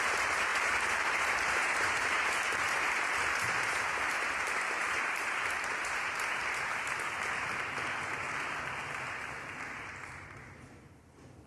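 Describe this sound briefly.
Audience applauding.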